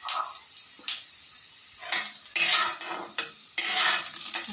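A few clinks of a spatula and bowl against a metal kadai, then chopped onion tipped into hot sesame oil with the tempering of mustard seeds, urad dal and cumin, starting to sizzle. The sizzle grows louder over the last couple of seconds.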